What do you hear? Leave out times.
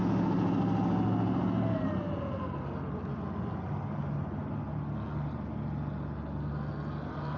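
Sur-Ron X electric dirt bike at riding speed: a whine from its electric motor and drivetrain over wind and tyre noise.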